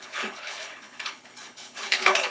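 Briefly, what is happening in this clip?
Plastic toys being handled.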